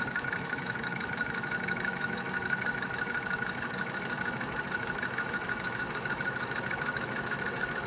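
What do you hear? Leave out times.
Colchester Student metal lathe running with a large metal disc in the chuck, the tool taking a facing cut: a steady machine noise with a high whine that sags slightly in pitch.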